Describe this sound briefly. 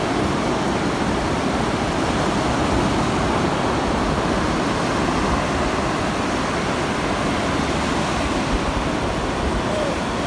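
Ocean surf: a steady wash of waves breaking.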